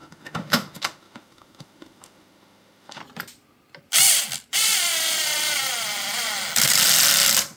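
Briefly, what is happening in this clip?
Cordless drill drilling through a 3D-printed motor plate into an electric scooter's deck, in several bursts.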